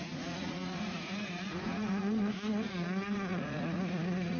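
Several motocross dirt bikes racing by on a dirt track, their engines revving up and down with the throttle. Several engine pitches overlap, rising and falling constantly.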